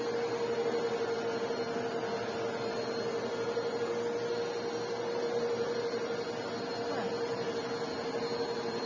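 2000 W Wap Life Speed upright vacuum cleaner running steadily, a whooshing motor noise with a steady whine. Its hose is not yet fitted, so the dust is blown out through an opening instead of being sucked in.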